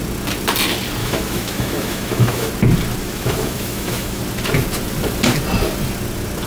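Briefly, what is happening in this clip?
Scattered light knocks and clacks from a tension curtain rod with rubber end tips and a curtain on it being handled and raised into place between two walls.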